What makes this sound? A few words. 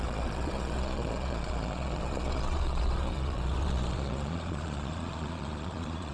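tractor engine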